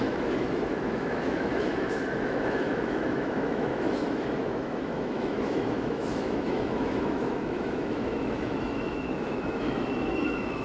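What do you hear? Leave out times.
R62 subway train pulling out of an underground station: a steady rumble of the cars rolling along the track, with a few brief high wheel squeals and a rising motor whine late on as it gathers speed.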